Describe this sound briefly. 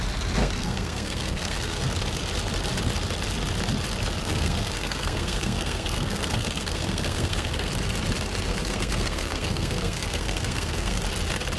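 Rain falling on a car's windscreen and body while driving on a wet road, heard from inside the cabin over a steady low rumble of the car and its tyres.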